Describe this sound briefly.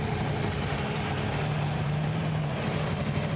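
Off-road 4x4's engine running under load as it drives through deep mud and water, its pitch wandering up and down with the throttle.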